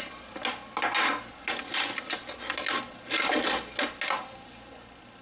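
Plastic packaging insert and crossbow parts being handled and lifted out of a cardboard box: a run of clicks, plastic crackles and light knocks that stops about four seconds in.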